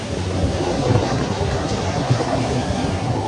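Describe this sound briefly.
Small Atlantic waves breaking and washing up the beach in a steady rush, with wind buffeting the microphone.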